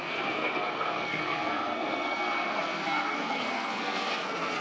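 Airbus A320 jet engines at takeoff power as the airliner climbs out low overhead: loud, steady jet noise with a high whine running through it, growing a little louder just after the start.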